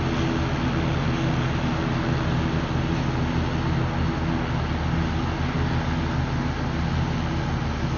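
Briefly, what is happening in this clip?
Propeller airplane's engines running on the runway: a steady noise over a low hum that slowly grows fainter.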